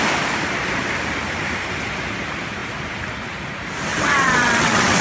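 Steady rushing water of a small mountain stream cascading over mossy rocks, swelling again about four seconds in. A brief falling call sounds over it at that point.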